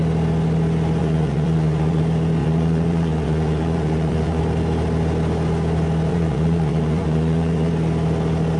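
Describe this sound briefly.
Diesel engine and drivetrain of a LiAZ 6213.20 articulated city bus under way, heard from inside the passenger cabin as a steady, fairly loud hum.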